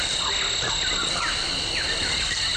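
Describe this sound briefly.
Rice-field ambience: insects trilling steadily in high, continuous tones.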